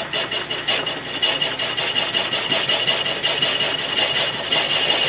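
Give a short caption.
Knee mill spindle turning a boring bar with a left-hand high-speed-steel tool, cutting a cement mixer yoke journal down to the shoulder: a metal-cutting scrape over a steady whine that pulses rhythmically.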